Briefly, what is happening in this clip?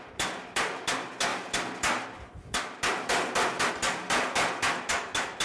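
Body hammer tapping a thin sheet-steel fender against a dolly held behind it.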